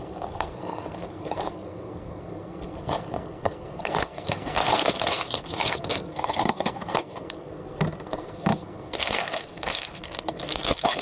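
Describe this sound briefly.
Unboxing handling noise from a small plastic building-brick set: the cardboard box is opened, the clear plastic parts bag crinkles and tears as it is opened, and the loose plastic bricks clatter and click against each other and the baseplate.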